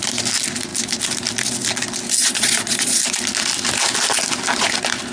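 Foil wrapper of a trading card pack being torn open and crinkled by hand: a run of irregular crackles, with louder crackles in the second half.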